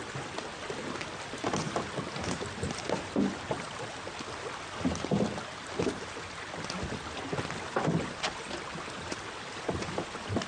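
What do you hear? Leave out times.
Wooden boat creaking and knocking, with irregular wooden knocks and steps on planks as people board, over a faint steady hiss of water.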